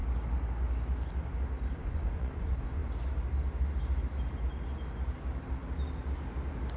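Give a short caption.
Freight train's cars rolling slowly along the track.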